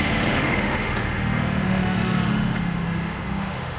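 Another motor vehicle's engine running and passing by, swelling and then fading away near the end.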